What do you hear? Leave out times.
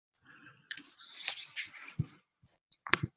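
Handling noise.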